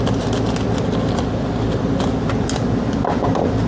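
Light clicking and tapping as plastic-bagged stationery packages are handled and moved on a tabletop, with a few sharper clicks about three seconds in.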